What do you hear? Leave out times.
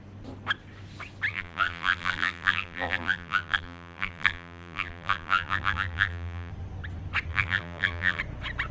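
Yellow-vented bulbul (trucukan) calling: quick, chattering runs of short notes in bursts with brief pauses between. It is a female's call to a male.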